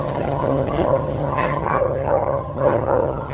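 A female Belgian Malinois on a leash whining and yipping continuously in a wavering, high-pitched voice. A steady hiss joins near the end.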